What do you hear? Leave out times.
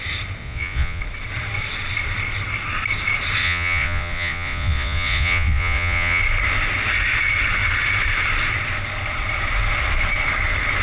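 Skis sliding and scraping steadily over packed, groomed snow on a downhill run, with wind rumbling on the microphone.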